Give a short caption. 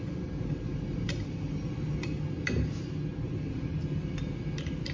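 Scattered light metallic clicks and clinks of a hex key turning and seating socket cap screws in an aluminium gearbox housing plate, over a steady low hum.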